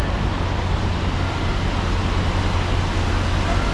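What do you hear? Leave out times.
Downtown street traffic and city hum, a steady low rumble.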